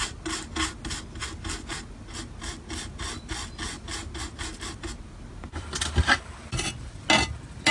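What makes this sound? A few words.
paintbrush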